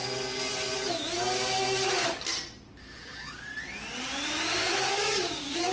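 Small quadcopter drone's propellers whining steadily in flight. The pitch dips and rises again, then the motors cut out with a click as it lands, about two seconds in. About a second later the motors spin up again with a rising whine, fall back and stop sharply near the end.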